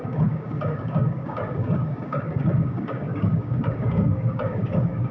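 Workshop machinery running with a steady mechanical clatter of many small knocks.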